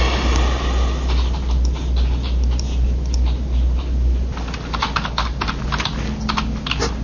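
Computer keyboard typing: a few scattered key clicks, then quicker, sharper keystrokes from about two-thirds of the way in.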